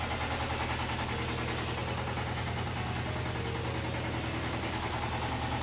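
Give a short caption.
Sailing yacht's inboard engine running steadily, heard from inside the cabin below deck as a loud, low, even drone with a fast pulse.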